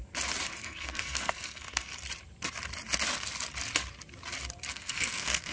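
Clear polythene wrapping crinkling and rustling in fits and starts as it is peeled by hand off the rooted ball of a citrus air layer.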